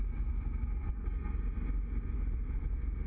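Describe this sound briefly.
Cobra roadster cruising at a steady speed, its engine running evenly under a strong low rumble of wind buffeting the open car.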